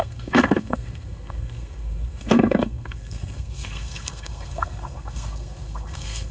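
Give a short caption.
Splashing and sloshing of shallow muddy field water as someone wades and gropes in it by hand for snails: a few sharp splashes.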